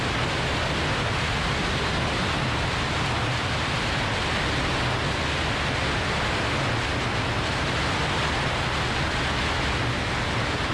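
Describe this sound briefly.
Cessna 172 in cruise flight: a steady low drone of engine and propeller under loud, constant wind rush on the wing-mounted camera's microphone.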